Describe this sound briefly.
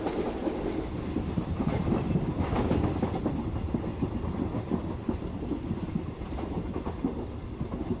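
Inside a passenger train car running at moderate speed: a steady rumble of wheels on the rails with clickety-clack over the rail joints.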